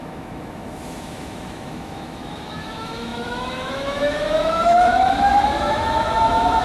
S-Bahn Berlin - Train arrives at station, waits, departs, perspective from the street below
S-Bahn train arrives at station (built on an elevated train track), waits and departs prespective from the street below.
announcement, arrival, arrive, arriving, Berlin, depart, departing, departure, platform, rail, railway, railway-station, S-Bahn, train, trains, train-station